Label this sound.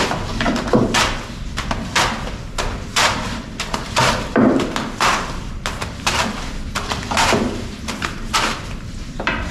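rolling pin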